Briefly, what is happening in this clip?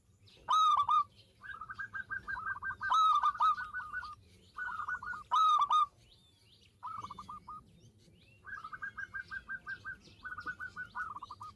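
Zebra dove (perkutut) cooing: phrases of rapid staccato notes broken by short pauses.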